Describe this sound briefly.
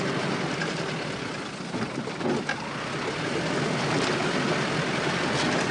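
1978 Daihatsu Rocky 4WD heard from inside the cab, its engine pulling under load along a dirt track.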